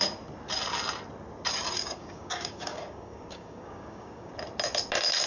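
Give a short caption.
A small domino piece clattering and skittering across a wooden floor as a cat bats it with its paw, in several short bursts of clicks.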